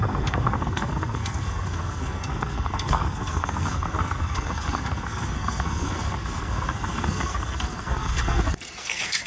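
Pontiac GTO V8 running at low speed as the car creeps along, a steady low rumble with light ticking, until the engine stops abruptly about eight seconds in.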